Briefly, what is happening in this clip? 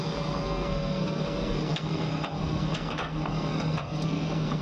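Wheeled excavator's diesel engine running steadily under load.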